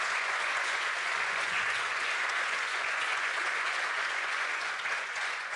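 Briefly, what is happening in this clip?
A large audience applauding.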